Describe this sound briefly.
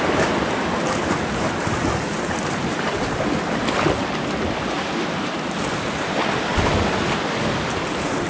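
Small waves washing against shoreline rocks, with wind buffeting the microphone.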